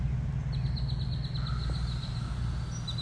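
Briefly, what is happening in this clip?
Birds chirping.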